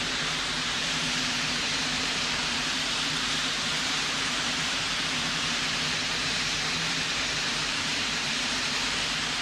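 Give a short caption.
High-speed catamaran ferry running at about 28.5 knots: a steady low engine drone under a constant rushing hiss of water from its wake and spray.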